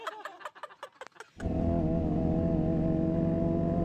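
A brief jumble of a voice and knocking from an inserted meme clip, then, about a second in, a sport motorcycle's engine suddenly comes in loud and steady at cruising speed, its pitch edging slightly upward, heard from the rider's seat.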